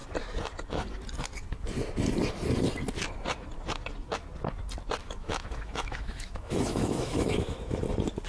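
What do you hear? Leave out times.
Close-miked mouth sounds of eating shrimp and fish roe: wet chewing with many small clicks and crunches.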